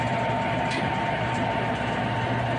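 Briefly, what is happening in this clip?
WAP4 electric locomotive's steady machinery hum with a constant high whine.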